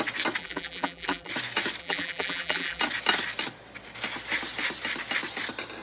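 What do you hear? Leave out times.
Coarse sanding block scrubbed rapidly back and forth over the base of a glazed bowl, scuffing the glaze so glue will grip.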